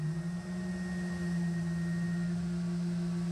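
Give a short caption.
Tormach PCNC 440 CNC mill spindle with a chamfer bit.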